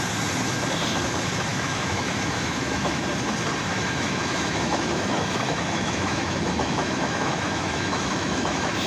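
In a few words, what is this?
freight train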